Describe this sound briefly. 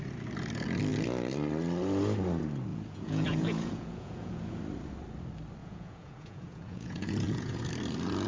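Vehicle engine accelerating hard through the gears.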